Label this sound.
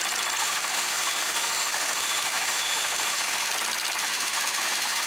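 film camera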